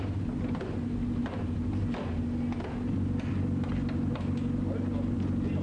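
A 5-kilo sledgehammer repeatedly striking a rally car's dented body panels, beating out crash damage in an emergency repair, roughly one blow every half second to second. A steady low machine hum runs beneath from about halfway through.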